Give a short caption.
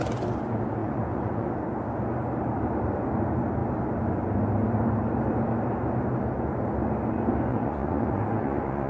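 Steady low rumble of outdoor background noise.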